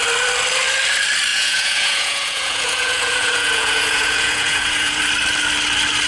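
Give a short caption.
Self-balancing robot's sensored brushless motors running as it drives and balances on asphalt, a steady rattly mechanical whir with faint tones that drift up and down as the motors speed up and slow down.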